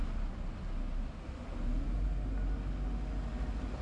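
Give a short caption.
Cruisers Yachts 50 Cantius motor yacht running on its Volvo IPS pod-drive engines through its own wake, heard as a loud, steady low rumble with water noise.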